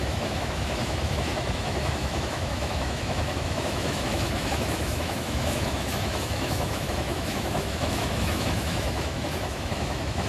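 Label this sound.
train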